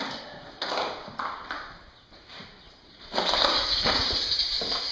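Footsteps crunching over loose demolition debris on a bare floor: several short, noisy crackling steps. Near the end, a louder steady hiss with a low rumble takes over.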